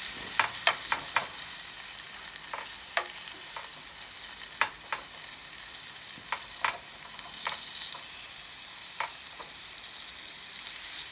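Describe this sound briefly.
Thin T-bone steak sizzling in melted butter in an aluminium camping mess tin over a portable gas stove, with a fork scraping and clicking against the pan now and then.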